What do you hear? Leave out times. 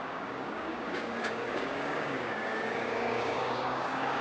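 Street traffic noise beside a tram line, with a tram running on the rails and pulling away early on.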